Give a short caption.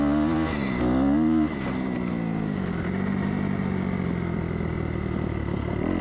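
Kawasaki KX250F four-stroke single-cylinder dirt bike engine running under way off-road.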